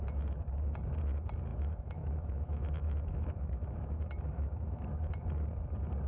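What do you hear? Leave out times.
Steady low wind rumble buffeting the microphone of a bicycle-mounted camera as the bike climbs, with tyre noise on the asphalt and scattered small ticks and rattles.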